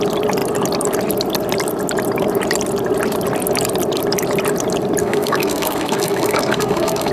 A small hole in a stone wall is spitting water. This makes a strange noise. Recorded binaural with microphones in the hole.